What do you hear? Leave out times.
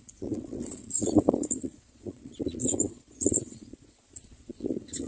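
House sparrow nestlings begging.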